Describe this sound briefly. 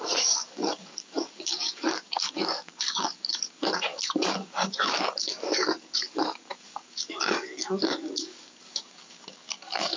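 Close-up crunching and chewing of ice chunks coated in matcha and milk powder, a dense run of irregular crisp crunches.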